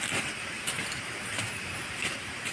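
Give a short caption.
A domestic cat grooming itself, licking its fur with faint wet tongue smacks.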